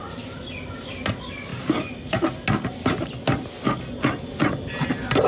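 Metal ladle knocking and clinking against the side of an aluminium cooking pot while the liquid in it is stirred: a quick run of knocks, about two or three a second, starting about a second in.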